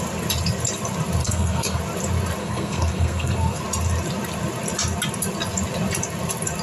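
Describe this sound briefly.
Eggs frying in a nonstick pan.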